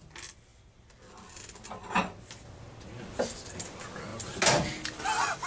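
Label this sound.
microwave oven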